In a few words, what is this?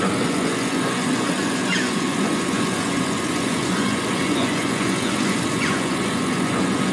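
engine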